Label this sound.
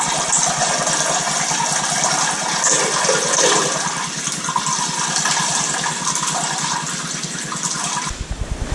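water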